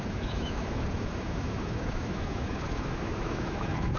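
Squeaky high-pitched chirping, about two bursts a second, over a steady hiss: songbirds in the forest around the nest, sped up by the time-lapse. A few faint clicks near the end.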